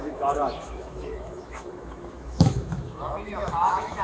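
A football being kicked on an outdoor pitch: one sharp thud about two-thirds of the way through, the loudest sound here. High-pitched voices call out before and after it.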